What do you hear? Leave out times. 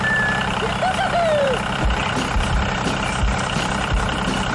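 Tractor engine running steadily with soft, regular knocks, and a few short chirps on top.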